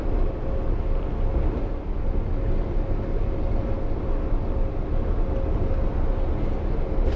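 Steady low rumble of a tractor-trailer cruising at highway speed, engine and road noise heard from inside the cab, with a faint steady whine running under it.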